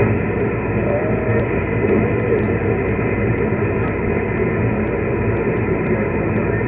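Receive audio from an amateur radio transceiver on the 17-metre band: a steady hiss of band noise, with a weak voice from a distant single-sideband station faintly audible underneath, the signal fading in and out.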